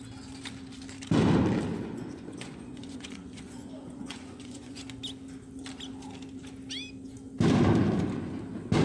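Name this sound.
canary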